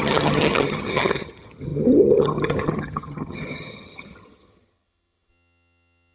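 Sea water sloshing and gurgling around a camera at the waterline, in two surges, fading out about four and a half seconds in.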